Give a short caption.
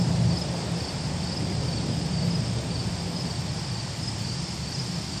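A steady, high-pitched insect chorus chirring without a break.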